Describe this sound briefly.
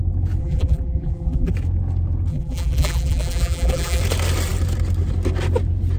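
Food being handled and eaten: scraping and crinkling of crispy fried chicken on a paper plate.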